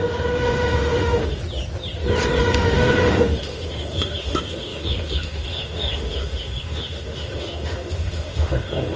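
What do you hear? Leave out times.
Chickens nearby.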